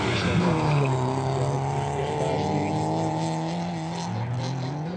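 Hatchback rally car's engine under hard driving. The revs drop about half a second in, hold steady, then climb again near the end as it accelerates out of the turn.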